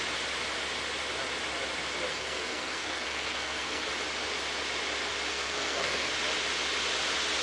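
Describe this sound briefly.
Steady low hiss of background noise.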